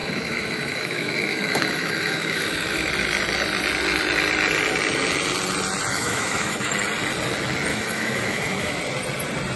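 Märklin H0 model train, a BR 212 diesel locomotive with passenger coaches, running close past on metal track: a steady whirr of motor and wheels that grows louder towards the middle and then eases off, with a few sharp clicks.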